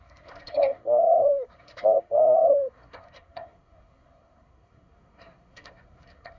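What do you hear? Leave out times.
Spotted dove cooing in runs of quick, low coos.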